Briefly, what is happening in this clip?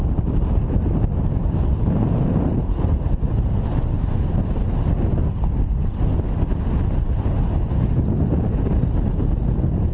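Wind buffeting the camera microphone during a parachute canopy descent: a loud, steady low rush that swells and eases in gusts.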